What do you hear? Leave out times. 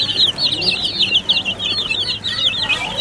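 A flock of baby chicks peeping: many short, high-pitched peeps overlapping in a constant chorus.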